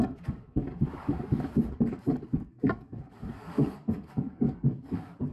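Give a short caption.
Trowel scraping mortar across a concrete floor.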